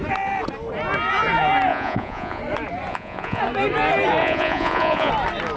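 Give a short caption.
A metal baseball bat hitting the ball.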